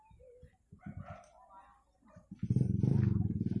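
A motorcycle engine running close by: a loud low rumble with a quick, even pulse that comes in suddenly about two and a half seconds in, after faint voices.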